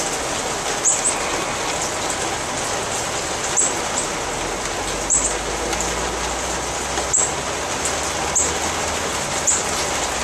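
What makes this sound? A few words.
rain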